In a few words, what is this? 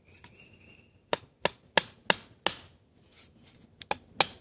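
knife batoning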